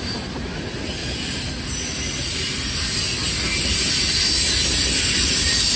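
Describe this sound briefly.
Train cars rolling past on the rails, a steady rumble and clatter of wheels.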